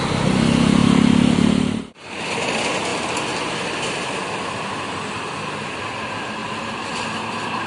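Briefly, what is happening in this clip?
Tour bus engine and road noise as buses pass.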